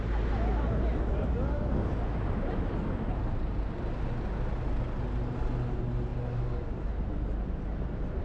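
Street traffic: a double-decker bus and cars running past with a deep, steady engine rumble, and passers-by talking. In the middle, a vehicle engine hums steadily close by.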